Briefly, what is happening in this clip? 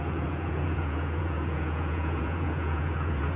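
Heavy Mitsubishi Fuso 6x4 cement tanker truck's diesel engine pulling slowly through a tight hairpin bend with a steady low drone, growing a little louder as the truck comes closer.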